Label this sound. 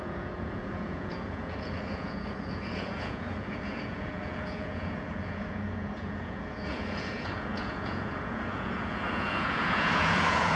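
industrial machinery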